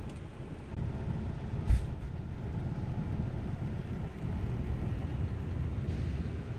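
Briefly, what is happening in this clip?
Diesel coach bus engine running with a steady low rumble, heard from inside the passenger cabin.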